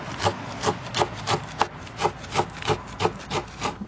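Chef's knife slicing garlic cloves on a wooden cutting board, the blade knocking the board in an even rhythm of about three strokes a second.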